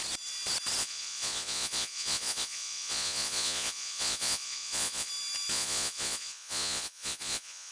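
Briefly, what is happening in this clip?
Hand-held power tool abrading metal: a harsh hiss with a thin high whine, which starts and stops abruptly many times.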